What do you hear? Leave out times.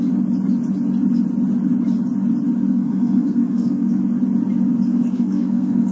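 A steady, unchanging low hum, with no rise and fall of breathing or snoring in it.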